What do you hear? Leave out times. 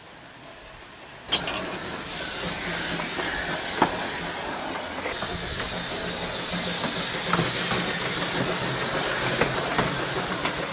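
Quarry Hunslet saddle-tank steam locomotive hissing steam from its open cylinder drain cocks.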